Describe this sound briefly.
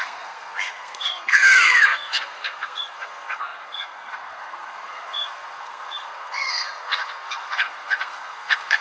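A flock of gulls calling, many short cries coming thick and fast over a steady background rush.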